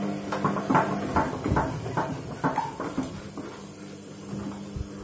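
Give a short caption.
Front-loading washing machine in its wash cycle: the drum motor hums steadily while the drum turns.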